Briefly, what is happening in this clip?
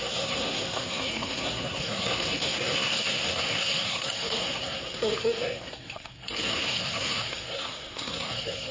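Indistinct voices in a steady, noisy din with many scattered small clicks.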